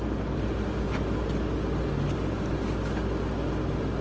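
Steady low room hum, with two faint clicks as items are handled out of a produce box.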